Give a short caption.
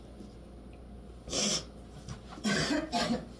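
A woman coughing.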